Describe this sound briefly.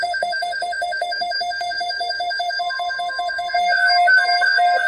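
NOAA Weather Radio alert for a severe thunderstorm watch: two short buzzy SAME data bursts.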